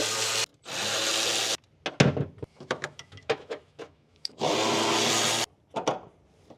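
Milwaukee 3/8" cordless ratchet running in three bursts of about a second each, two back to back at the start and one about four and a half seconds in, as it undoes the bolts holding the airbag module. Clicks and knocks of the socket and loosened hardware come between the bursts.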